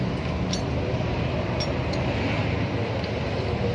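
Light metallic clinks of hand tools and loose parts on the rocker-arm assembly of a Mitsubishi L300 petrol engine's cylinder head during a teardown, a few separate clicks over a steady low hum.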